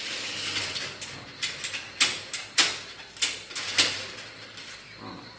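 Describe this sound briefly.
Lock and latch of a metal door being worked.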